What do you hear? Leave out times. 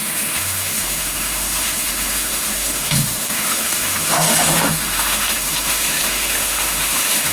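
Seafood broth with clams and vegetables simmering uncovered in a cast-iron pan over a gas flame: a steady bubbling sizzle.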